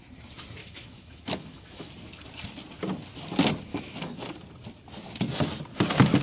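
A horse moving about close by on soft ground, with irregular scuffs and knocks. Near the end come denser, louder rustling and knocking as it pushes its muzzle into a plastic feed bucket to eat.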